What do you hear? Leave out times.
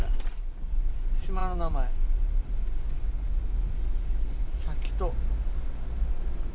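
Steady in-cabin road noise from a camper van driving on a wet road: a low rumble of engine and tyres with a hiss of tyres on the wet surface.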